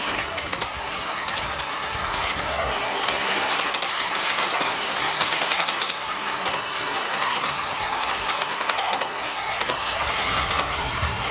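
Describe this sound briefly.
A 5-inch gauge miniature steam tank locomotive running along the track, its wheels clicking over the rail joints.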